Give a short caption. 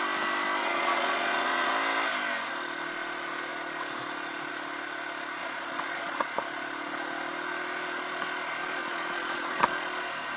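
2015 Yamaha TW200's single-cylinder four-stroke engine pulling the bike along a dirt trail.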